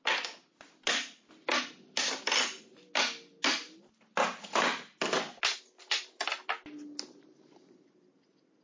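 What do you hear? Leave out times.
Sharp wooden knocks and clacks as solid hardwood table legs and tenoned rails are handled and knocked together in a dry fit: a few knocks, a long pause.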